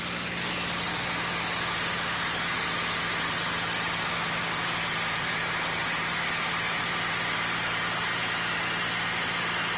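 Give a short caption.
P-51D Mustang's Packard Merlin V-12 engine running steadily in flight, heard from inside the cockpit together with the rush of air over the canopy.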